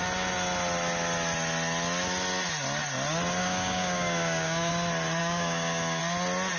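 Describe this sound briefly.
Husqvarna 365 Special two-stroke chainsaw running at high revs as it rip-cuts a teak log lengthwise.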